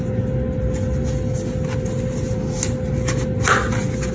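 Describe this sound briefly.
Cardboard phone packaging and paper leaflets handled by gloved hands: rustling and sliding, with about six sharp taps and knocks.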